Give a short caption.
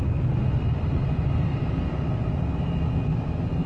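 Airbus A330-300 twin-engine jet airliner climbing out after takeoff: a deep, steady engine rumble that slowly fades as it draws away.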